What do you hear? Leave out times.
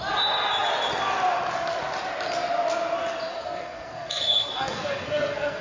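Indoor volleyball play in a large gym: players' voices calling out, the ball being struck several times, and brief high-pitched squeaks, all with the echo of a large hall.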